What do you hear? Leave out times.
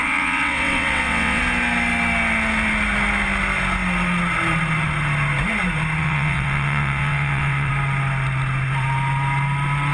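Onboard sound of an inline-four sportbike engine at speed. Its pitch sweeps down and up with the revs.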